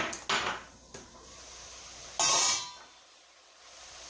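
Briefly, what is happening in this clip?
A frying pan being shifted on a gas stove's grates and its stainless steel lid lifted off: several sharp metal knocks and clanks.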